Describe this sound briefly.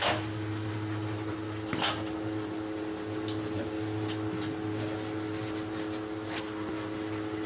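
Small electric submersible pump humming steadily as it circulates descaling solution through a tankless water heater.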